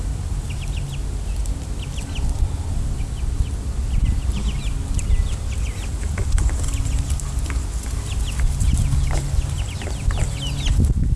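Short high bird chirps in quick runs of three or four, repeating throughout, over a low rumble and a faint steady hum. A louder low burst of noise comes near the end.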